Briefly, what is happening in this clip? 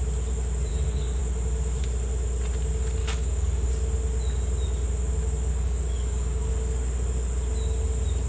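Steady insect chorus: a continuous high drone and a lower note pulsing on and off, with short high chirps scattered through, over a steady low rumble.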